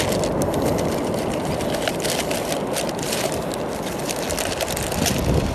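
Steady wind noise on the microphone, with scattered crackles and splashes of shallow water around the wader.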